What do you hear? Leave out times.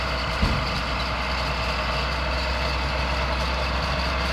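John Deere 4055 tractor's six-cylinder turbo diesel running steadily under load, pulling a New Holland round baler along the windrow with the baler's mechanism working.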